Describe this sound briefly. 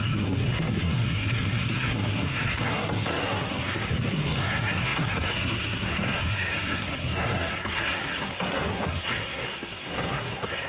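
Mountain bike riding down a rough dirt trail: wind buffeting the camera's microphone over a steady low rumble of tyres, with scattered clatter from the bike over roots and rocks.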